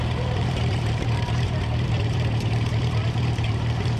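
Oliver 66 tractor's four-cylinder engine running steadily with an even low pulse, heard close to its exhaust stack as the tractor moves slowly.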